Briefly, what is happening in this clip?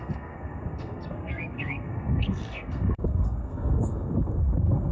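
Small birds chirping outdoors: a scattering of short, high calls over a steady background hiss.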